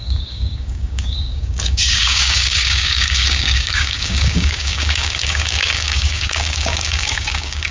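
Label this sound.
frying pan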